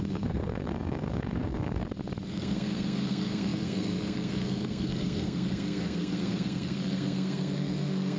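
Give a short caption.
Gaui 330X-S quadcopter's electric motors and propellers running with a steady hum, heard from the GoPro on board; the pitch shifts a few times, with a rushing noise of air over the microphone.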